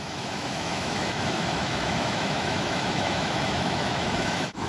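Steady rush of a fast river tumbling over rapids, an even roar of white water that swells over the first second and then holds, with a brief break near the end.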